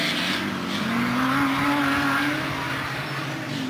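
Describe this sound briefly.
Land Rover Defender-type 4x4 driven hard off-road, its engine revving up and easing off again and again.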